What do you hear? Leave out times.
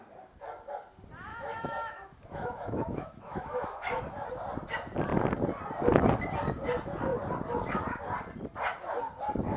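Dogs barking on and off, with people talking indistinctly.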